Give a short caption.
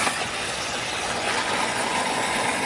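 Garden hose spray nozzle hissing as it sprays water onto ice cubes in a plastic tub.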